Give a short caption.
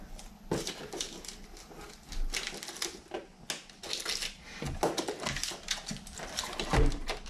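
Irregular clicks, taps and rustling of hands handling an iMac's loosened LCD panel and unplugging the cables behind it.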